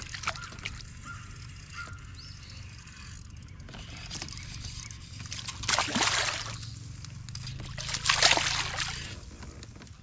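A hooked bass thrashing and splashing at the water's surface beside a kayak while being reeled in: two loud splashes, about five and a half seconds in and again about two seconds later.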